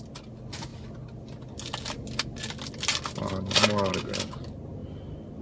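Baseball trading cards being flicked through by hand: a run of quick, crisp clicks as the cards slide and snap against each other, densest around one and a half to two and a half seconds in.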